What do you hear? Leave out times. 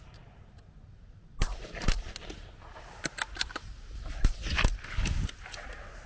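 .22 LR rifle shots.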